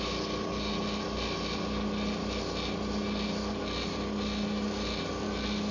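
Grizzly G0458Z open-end drum sander running with its conveyor feed belt moving: a steady motor hum with a regular pulsing about twice a second.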